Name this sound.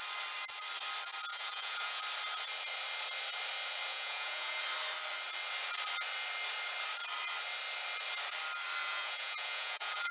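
belt sander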